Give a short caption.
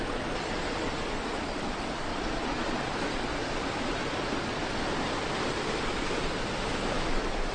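Loud, steady rush of water from a mountain waterfall and its stream.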